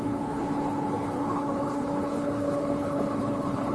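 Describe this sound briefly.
Nissan Skyline GT-R R33's RB26DETT twin-turbo straight-six idling steadily, an even hum with a few held tones.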